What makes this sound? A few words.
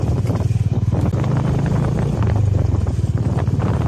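vehicle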